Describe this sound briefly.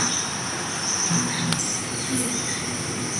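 Insects chirping steadily, a high, evenly pulsing chirp that keeps on throughout.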